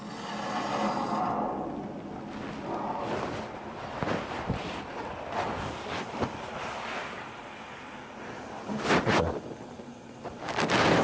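Water hissing through the supply pipes as the shut-off valve above the water heater is opened again, fading over about two seconds. Handling and footsteps follow, with a short sharp knock near the end.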